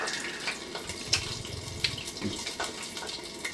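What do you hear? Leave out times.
Hot oil in a deep fryer bubbling and crackling, a dense patter of small pops.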